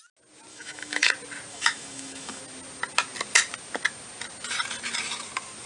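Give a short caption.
Corded rotary tool whining as its bit cuts into a plastic battery-pack housing.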